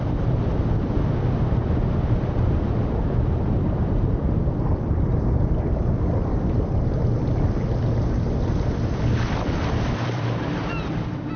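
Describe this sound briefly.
Sea surf breaking and washing up the shore in a steady rush of water and foam, with wind rumbling on the microphone.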